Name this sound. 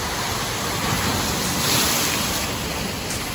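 ocean waves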